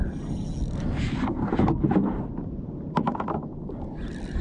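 Wind buffeting the microphone over water sloshing against a fishing kayak, with a few quick knocks about three seconds in.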